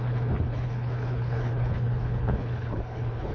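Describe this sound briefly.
Outboard motor of a small fishing tender running steadily under way, with a constant low hum and wind noise on the microphone, and a few faint knocks.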